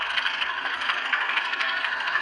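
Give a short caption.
Model railway diesel locomotive running along the layout track with its wagons.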